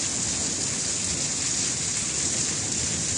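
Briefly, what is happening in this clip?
Steady heavy rain hissing throughout.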